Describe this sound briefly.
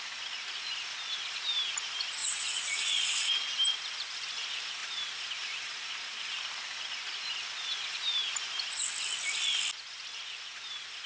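Birds chirping over a steady outdoor ambience.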